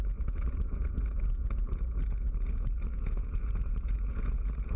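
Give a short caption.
Steady rumble of wind and movement on a moving action camera travelling along a gravel track.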